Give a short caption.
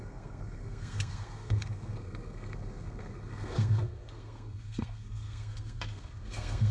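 A steady low hum runs throughout, with a few scattered knocks and scrapes of a valve, tools and a bottle being handled inside a steel waterer box over the water line.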